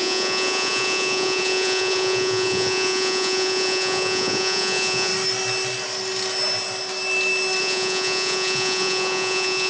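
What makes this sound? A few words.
vacuum cleaner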